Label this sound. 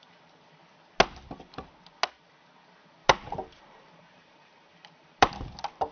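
mallet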